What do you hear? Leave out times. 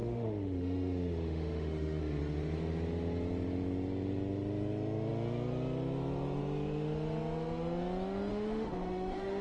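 Suzuki GSX-R1000 inline-four engine pulling away from a stop and accelerating.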